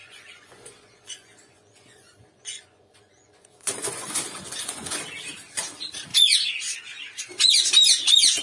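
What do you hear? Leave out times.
Rubino eastern rosellas in an aviary: a sudden flurry of wing flapping.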